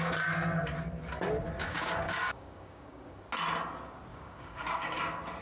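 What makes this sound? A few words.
knocking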